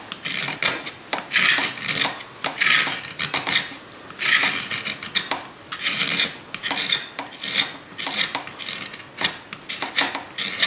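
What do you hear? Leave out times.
Hand carving tool paring the inside of a green (freshly cut) broadleaf maple bowl.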